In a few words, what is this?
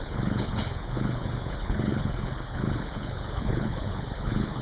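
cat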